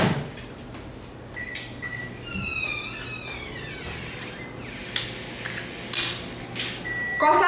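Microwave oven door shut with a clunk and a couple of short keypad beeps, then the oven running with a steady low hum for about seven seconds. A few knocks come near the end.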